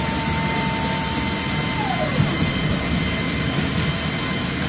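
Steady machinery hum and hiss in a C-17 Globemaster III's cargo hold on the ground. A high whine drops in pitch and stops about one and a half seconds in, and a short hiss comes near the end.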